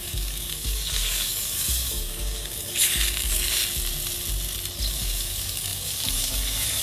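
Thick ribeye steak sizzling on aluminium grill grates over hot charcoal in a Weber kettle during the final high-heat sear of a reverse sear, a steady hiss with a few sharp pops of fat. A low rumble runs underneath.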